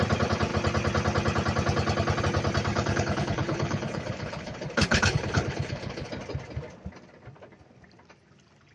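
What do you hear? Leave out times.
Small outrigger boat's engine running with a fast, steady chugging.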